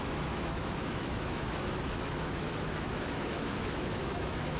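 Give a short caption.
Loud, steady rush of a fast whitewater mountain river, with people talking faintly behind it.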